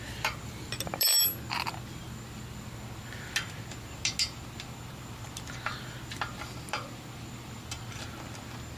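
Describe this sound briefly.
Scattered small metal clicks and clinks from a bicycle disc brake caliper and hex key being handled as the caliper is fitted to its mount.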